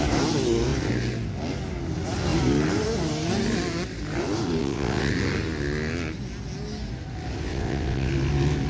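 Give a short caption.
Several motocross bikes racing, their engines revving up and down in overlapping waves with no let-up.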